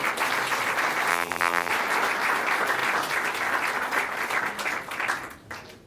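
Audience applauding. The clapping starts at once, holds steady and dies away about five and a half seconds in.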